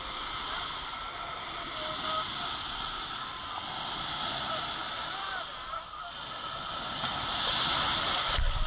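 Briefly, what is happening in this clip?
Beach sea ambience: small waves and shallow sea water sloshing, with the voices of distant bathers.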